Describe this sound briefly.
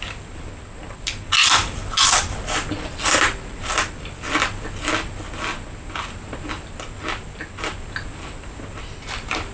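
Shrimp crackers (kerupuk udang) being bitten and chewed close to a clip-on microphone: a run of irregular crisp crunches.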